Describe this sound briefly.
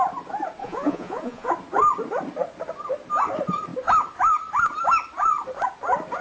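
Two-week-old German shepherd puppies whimpering and squeaking while nursing, many short, high calls overlapping each other.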